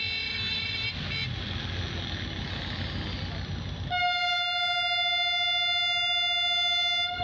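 Pakistan Railways HGMU-30 diesel-electric locomotive running with a steady low engine rumble at departure, then sounding its horn in one long single-pitched blast of about three seconds from just past halfway. A brief, higher-pitched toot sounds near the start.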